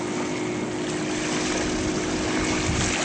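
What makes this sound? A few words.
lake waves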